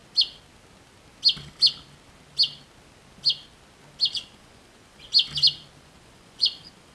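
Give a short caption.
Finches chirping at a nest of fledglings.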